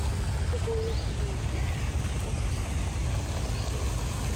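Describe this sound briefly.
Steady outdoor background noise, a low rumble under an even hiss.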